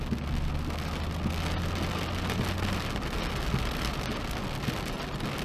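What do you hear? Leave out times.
Rain pattering on the windshield and roof of a moving Nissan 370Z Nismo, heard inside the cabin, over a low drone of engine and tyres on the wet road.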